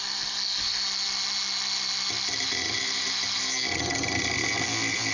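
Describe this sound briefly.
Cordless angle grinder with a cut-off wheel slicing through an aluminized steel exhaust pipe.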